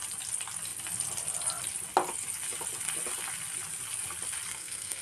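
Chopped onion sizzling in hot oil in a metal kadhai, stirred with a steel spoon, with one sharp knock of the spoon against the pan about two seconds in.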